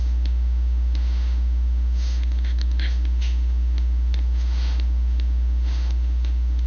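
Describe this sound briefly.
Stylus tapping and scratching lightly on a tablet's glass screen while writing by hand, in short irregular strokes. Under it runs a steady low electrical hum.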